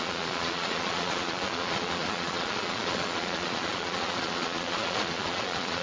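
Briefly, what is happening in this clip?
Whitewater rapids of the Chenab River rushing and churning steadily.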